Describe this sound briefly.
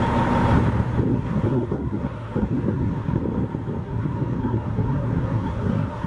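Diesel engine of a 2000 Freightliner road tractor idling steadily.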